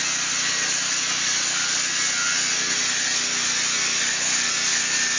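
Angle grinder with a sanding disc running steadily against the steel face of an anvil, grinding off the slag left from the hardening quench. A continuous high abrasive hiss sits over the motor's steady hum.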